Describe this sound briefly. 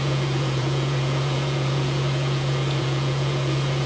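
Steady low hum.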